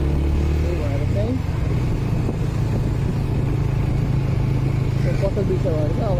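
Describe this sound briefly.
Motorcycle engine running steadily under way at moderate city speed.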